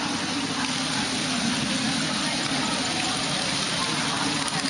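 Steady clatter of many small plastic balls running through a chain of motorised LEGO Technic Great Ball Contraption modules.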